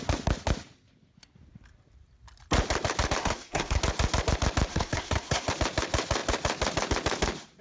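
Rapid rifle fire from an AR-style carbine, shots at roughly eight a second. A short string ends about half a second in, then after a pause a long unbroken string runs from about two and a half seconds in until just before the end.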